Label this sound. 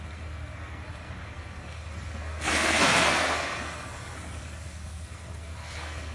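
sea waves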